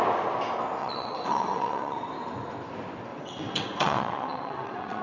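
Racquetball hits ringing out in a hard-walled racquetball court: a loud crack right at the start that echoes and fades slowly, then a second sharp crack about three and a half seconds in.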